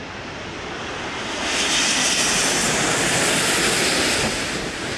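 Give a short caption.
Airbus A380's four Engine Alliance GP7200 turbofans on final approach, passing low overhead.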